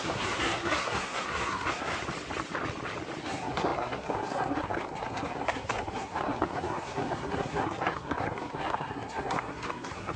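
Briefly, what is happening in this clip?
An ICF DEMU passenger train running along the line, heard from an open window of the coach: wheels clattering over the rails in a dense stream of clicks over a steady rushing noise.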